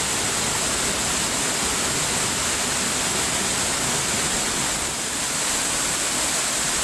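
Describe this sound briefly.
Waterfall.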